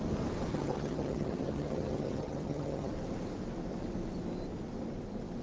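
A steady rushing noise like wind or surf, with a deep rumble underneath, holding level throughout.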